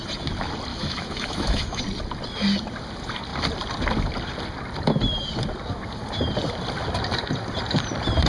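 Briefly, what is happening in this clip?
Scorpion sailing dinghy's hull knocking and thumping as a person climbs aboard and moves about in it, handling the mast, over wind on the microphone.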